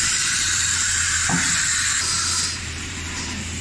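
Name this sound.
air dryer cartridge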